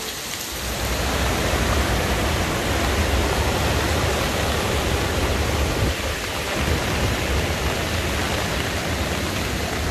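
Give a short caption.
Heavy rain pouring onto streets and standing floodwater, a steady hiss.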